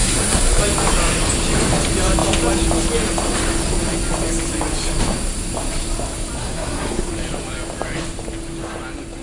ticket passage with pneumatic doors at the exit of the subway station - people passing by - an safety anouncement
international city scapes - social ambiences and topographic field recordings
Paris, France